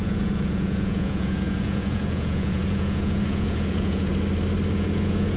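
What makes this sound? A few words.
aircraft engine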